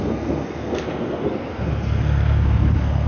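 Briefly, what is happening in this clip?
Cessna 172 piston engine and propeller running at low taxiing power.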